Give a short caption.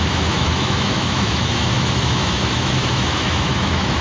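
Truck engine running steadily, heard from inside the cab as the truck drives slowly, a constant low hum under a broad rushing noise.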